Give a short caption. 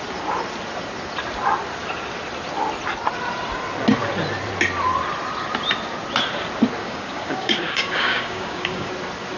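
Metal spoon clinking and scraping against a metal pot and a glass jar as thick carrot jam is spooned into the jar: a handful of scattered sharp clicks.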